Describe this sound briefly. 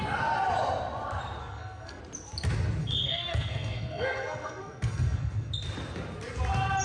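Volleyball rally in a reverberant gymnasium: a series of sharp smacks as players hit the ball and it strikes the hardwood floor, each echoing through the hall.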